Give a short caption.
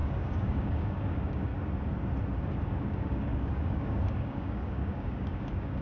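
Steady low rumble of a car on the move, heard from inside the cabin: engine and road noise, with a few faint clicks.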